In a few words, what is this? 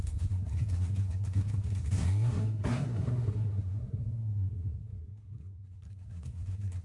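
car engine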